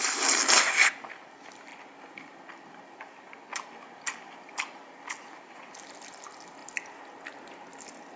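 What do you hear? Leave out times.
A person slurping and chewing spicy bibim-guksu noodles.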